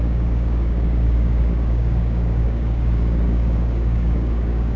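Steady low rumble with a hum, unchanging in level.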